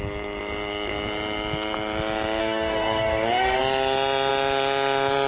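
RCGF 26cc single-cylinder two-stroke gas engine of a Pitts Special model biplane running at high throttle on a fast approach, getting steadily louder. A little past halfway the engine note rises in pitch.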